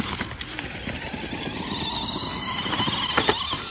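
Large 1/5-scale R/C Grave Digger monster truck with giant foam tires driving over grass, leaves and sidewalk, making an uneven rustling clatter. A couple of sharp knocks come about three and a half seconds in as it runs into a smaller R/C truck.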